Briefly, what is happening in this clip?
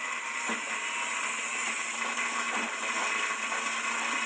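JG 25 grass chopper running, its electric motor driving the cutter by V-belt while grass is shredded: a steady loud whirring grind with a hissy edge, flaring briefly higher a few times.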